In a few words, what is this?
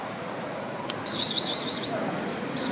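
bird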